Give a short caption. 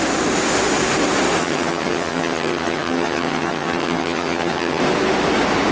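NYC Subway 42nd St Shuttle train of R62A cars running through the station on curved track: a steady, loud rumble of wheels on rail with a continuous whine over it.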